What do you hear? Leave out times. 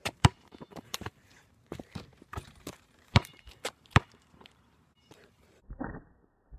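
A basketball knocking: a series of sharp, irregular thuds as it bounces and strikes the backboard and rim.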